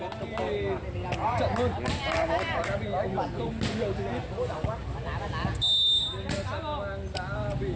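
A ball is struck hard several times in a rally, a string of sharp smacks with the strongest about three and a half seconds in, under constant crowd chatter and calls. A short, shrill whistle blast sounds about five and a half seconds in.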